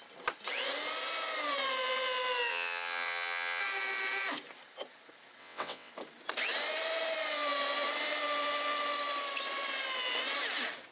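DeWalt rotary hammer drill spinning a hole cutter into foam insulation board, run twice for about four seconds each. Its motor whine rises as it spins up, then dips in pitch and holds lower as the cutter bites. A few short clicks come between the runs.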